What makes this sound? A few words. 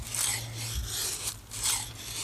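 wood carving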